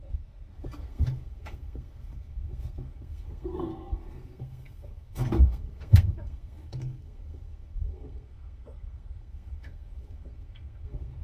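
Knocks and clicks inside a stopped race car's stripped cockpit over a steady low rumble. The loudest two knocks come close together about five and a half seconds in.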